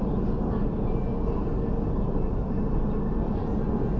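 Steady running noise heard inside the passenger car of an MTR West Rail Line TML C-train travelling at speed between stations.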